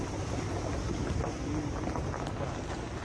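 Steady low rumble of wind buffeting the microphone, with a few faint, brief voices in the background.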